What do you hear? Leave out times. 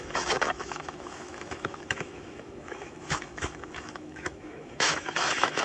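Ski boots and skis crunching and scraping in packed snow in short irregular strokes.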